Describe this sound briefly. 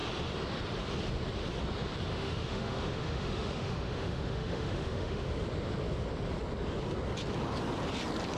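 Ocean surf breaking and washing up a pebble beach, heard as a loud, steady rush, with wind buffeting the microphone.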